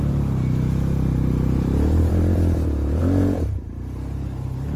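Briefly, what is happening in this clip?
Jinling 250cc ATV's single-cylinder four-stroke engine running under load off-road, revs rising and falling over rough ground.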